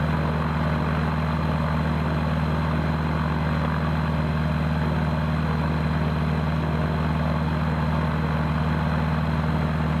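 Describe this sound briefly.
Gyroplane's engine and pusher propeller running steadily on the ground at low power, with a thin high whine over the engine note.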